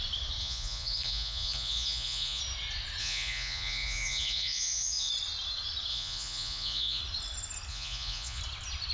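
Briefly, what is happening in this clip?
Several songbirds singing at once, with chirps and a fast trill, over a steady low outdoor rumble.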